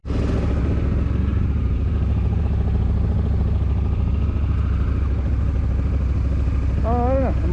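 Motorcycle engine idling steadily with a low, even rumble, with a man's voice cutting in briefly near the end.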